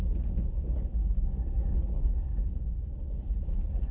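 A car driving along a dirt road: a steady low rumble of engine and tyres on the unpaved surface.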